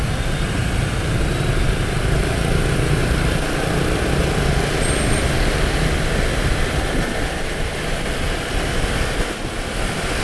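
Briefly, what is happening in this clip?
Road traffic noise from city streets: vehicles and engines passing, with a steady, loud low rumble.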